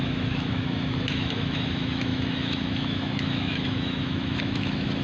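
Steady outdoor background noise with a constant low hum, and a few faint sharp clicks scattered through it.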